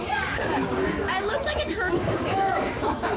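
Speech only: teenagers talking and chattering.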